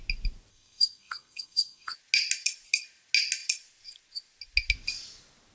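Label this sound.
measuring spoon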